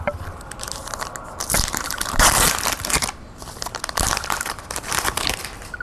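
A foil pack of 2015 Panini Contenders football cards being torn open by hand. The wrapper tears and crinkles in several bursts, loudest about two and a half seconds in.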